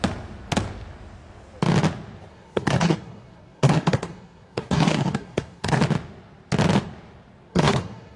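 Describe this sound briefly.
Daytime aerial fireworks.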